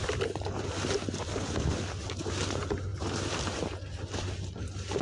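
Rustling and footsteps of someone moving about in grass, with a few sharp knocks and clicks.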